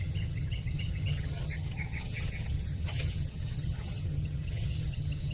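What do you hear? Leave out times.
Insects chirping in the swamp grass.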